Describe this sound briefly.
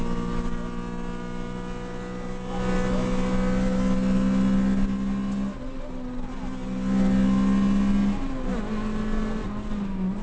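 Rally car engine at racing speed, heard from inside the cabin. The note climbs steadily for long stretches.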